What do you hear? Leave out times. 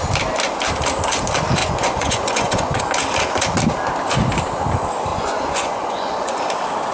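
Rapid, irregular clicking and light knocking of plastic being handled as a strap-on boss is fitted around a plastic downpipe.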